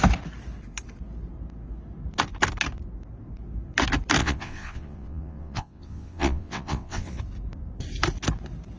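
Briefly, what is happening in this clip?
Crinkles, clicks and scrapes of plastic and paper food containers and pastries being handled, some in quick clusters, over a steady low rumble.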